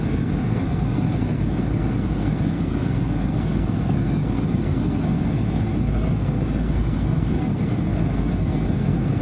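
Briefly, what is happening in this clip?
Steady jet engine and airflow roar inside the cabin of a Boeing 737-900ER on approach, heard from a window seat over the wing, from its CFM56-7B turbofans. Faint steady high whining tones sit above the deep, even rumble.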